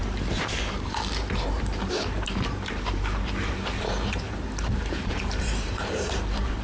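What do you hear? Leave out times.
Close-up eating sounds of two people chewing rice and pork curry eaten by hand: repeated wet mouth clicks and smacks.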